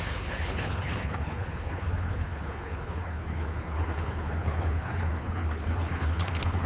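Distant diesel locomotives idling and moving slowly, a steady low engine rumble with a faint thin high whine over it. A few short clicks come near the end.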